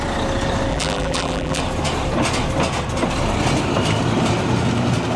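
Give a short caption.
Diesel engine of a semi truck running steadily at low revs.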